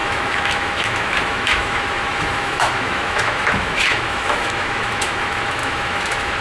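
A brush working a white coating over a fibreglass cooler mould, giving a scattered run of light clicks and taps about a half to four and a half seconds in, over a steady background hiss with a thin high whine.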